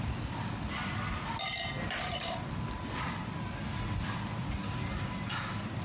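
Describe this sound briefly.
Beaten egg sizzling on a hot flat iron griddle while a metal spatula scrapes and taps against the griddle.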